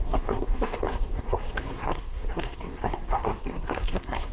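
Close-miked chewing of a mouthful of falafel waffle with lamb and cheese: soft, irregular crunches and mouth clicks, a few each second.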